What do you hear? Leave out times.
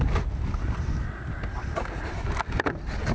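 Corrugated cardboard packing inserts being pulled and shifted out of a box by hand: repeated scraping, rustling and crackling over a steady low rumble.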